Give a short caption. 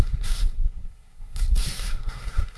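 Hand work on an acrylic (plexiglass) sheet.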